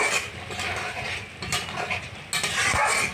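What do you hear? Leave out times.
Long steel spatula stirring and scraping fried potato chunks and chopped tomato in spice paste around a metal kadai.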